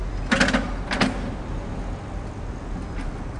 Dvorakova ulica, Maribor, Slovenia - corners for one minute
one minute for this corner - dvorakova ulica, yard